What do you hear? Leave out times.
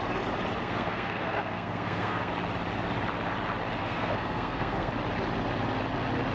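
Large military helicopter hovering low, its rotor and turbines making a steady loud noise with a low hum.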